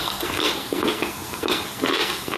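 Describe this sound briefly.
Close-up crunching and chewing of a crispy fried vegetable spring roll.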